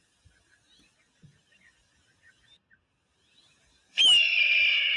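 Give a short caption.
Red-tailed hawk's scream, played back from a recording.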